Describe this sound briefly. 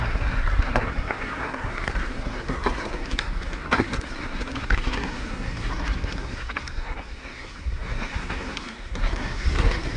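Mountain bike riding fast downhill over gravel and dirt: tires rolling and crunching, sharp clicks and rattles from the bike over bumps, and heavy wind buffeting the action camera's microphone.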